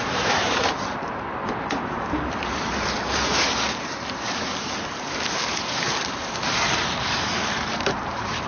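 Masking tape being peeled off a car's window trim and paintwork after machine polishing: a run of uneven ripping pulls as the strips come away.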